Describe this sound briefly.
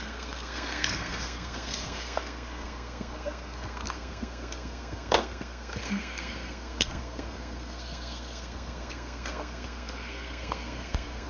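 Plastic alcohol-marker barrels clicking and clinking together as a set of Ohuhu markers is handled out of its carrying case, with scattered sharp clicks.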